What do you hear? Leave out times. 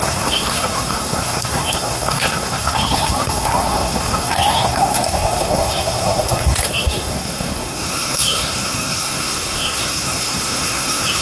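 Pot of water bubbling at the boil over a campfire, with scattered crackles and clicks.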